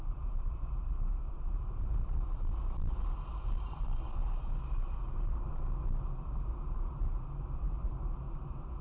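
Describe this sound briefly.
Steady low rumble of a car driving at a constant cruising speed, engine and tyre noise heard from inside the cabin.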